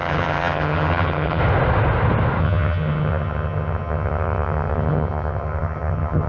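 Boeing 777-300ER's two General Electric GE90-115B turbofans at takeoff thrust: a loud, deep rushing jet noise that fades steadily as the airliner rotates, lifts off and climbs away. The high hiss drops out about half a second in.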